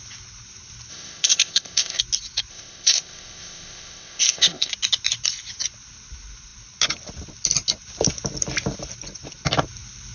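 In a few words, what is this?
frying chicken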